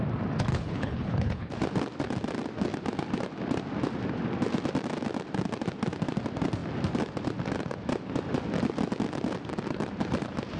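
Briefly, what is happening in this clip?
Aerial fireworks display: a dense, continuous barrage of shell bursts, launch thuds and crackling, one bang following another with hardly a break.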